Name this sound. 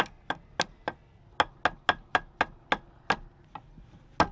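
chisel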